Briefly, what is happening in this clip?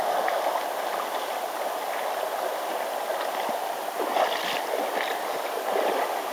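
Shallow rocky river running fast over riffles, a steady rush of water, with scattered short clicks and small splashes.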